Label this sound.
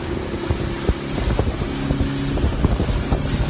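motorboat engine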